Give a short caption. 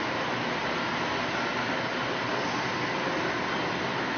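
Several stationary steam engines running in an engine hall: a steady mechanical clatter and hum from their moving rods, valve gear and flywheels.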